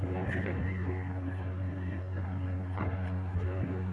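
Distant aerial fireworks bursting and crackling over a steady low rumble, with sharper bangs about half a second in and again about three seconds in.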